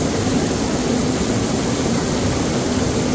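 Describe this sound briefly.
Heavy rain pouring steadily onto a flooded cobblestone street: a loud, even hiss.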